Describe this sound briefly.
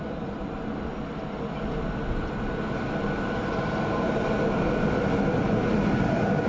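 A train approaching and passing close by on the line. A steady whine comes first as it draws near.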